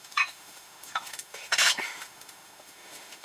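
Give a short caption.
Metal kitchen utensils knocking and clinking against cookware, with light scraping between.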